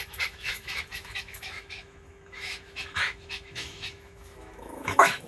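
A dog panting quickly and rhythmically, with a faint steady hum underneath and one short louder sound about four and a half seconds in.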